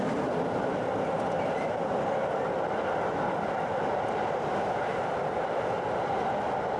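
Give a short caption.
Class 92 electric locomotive passing at speed.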